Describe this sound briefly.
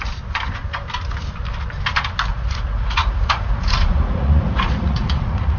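Thin sheet-metal gutter piece being bent by hand over a board: irregular clicks and ticks as the metal flexes and creases.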